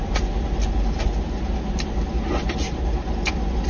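Steady low rumble of the truck's idling engine, with short sharp clicks of eating and chewing every half second or so.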